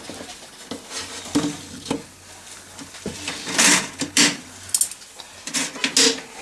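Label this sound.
handling noise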